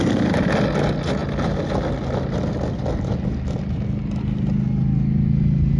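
Gas engine of a large aerobatic RC airplane, loud at first and throttled back within about a second to a steady idle as the plane rolls out after landing.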